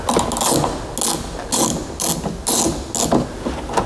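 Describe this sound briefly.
Hand ratchet with a T20 Torx bit clicking in irregular short runs as it winds out the small screw that holds the quarter-glass channel in a car door.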